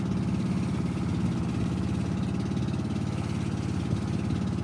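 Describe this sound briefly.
Outrigger fishing boat's engine idling steadily.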